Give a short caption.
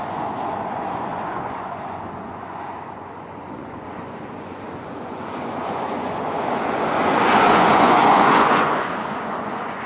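Wind rushing over the microphone together with the running noise of a moving car.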